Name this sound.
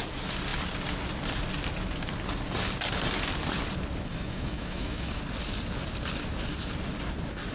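insects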